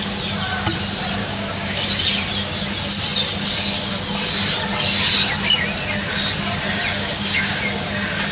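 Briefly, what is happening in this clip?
Outdoor rural ambience: scattered short bird chirps over a steady high insect whine and a low steady hum.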